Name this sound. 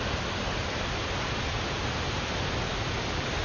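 river rapids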